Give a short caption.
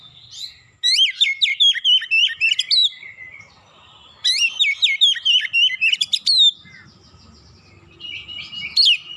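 Male oriental magpie-robin singing.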